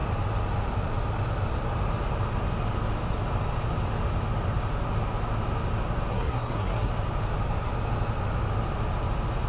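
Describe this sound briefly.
Peterbilt semi truck's diesel engine heard from inside the cab, running steadily in a low, even drone with cab rattle and road noise as the truck creeps along the field.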